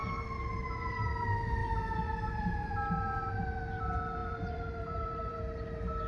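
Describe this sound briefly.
Fire apparatus's Federal Q mechanical siren winding down, its pitch falling slowly and steadily as the rotor coasts after being peaked.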